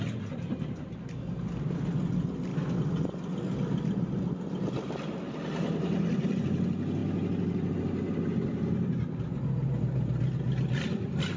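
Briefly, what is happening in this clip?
Dodge D100 pickup's engine running, its pitch climbing and falling several times as it is revved or driven.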